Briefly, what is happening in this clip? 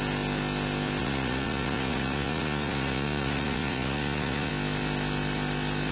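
Steady electrical mains hum made of several steady tones, on the sound feed of an osprey nest camera.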